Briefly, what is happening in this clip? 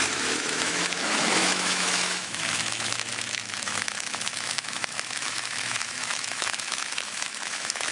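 Steady hiss of heavy rain, with car engines passing now and then, their pitch sliding up and down.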